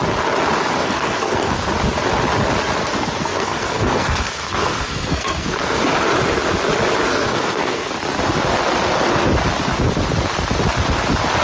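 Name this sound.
rain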